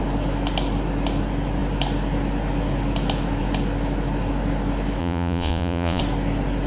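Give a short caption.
Computer mouse buttons clicking, scattered sharp clicks, some in quick pairs, as shapes are selected and dragged into place in a drawing program. A steady low hum runs underneath.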